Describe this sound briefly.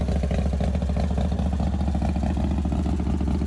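Harley-Davidson FXR's 110 cubic inch Twin Cam V-twin engine idling steadily.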